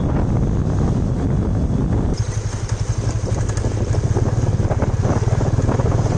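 Motorcycle engine running at riding speed on a dirt road, heard from the moving bike with wind rushing over the microphone; the engine's low steady hum comes through more clearly about two seconds in.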